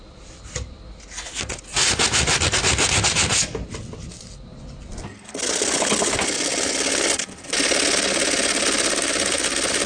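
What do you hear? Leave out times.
Rapid back-and-forth strokes of a hand file and abrasive across the steel blade of an old pair of tailor's scissors, scraping metal.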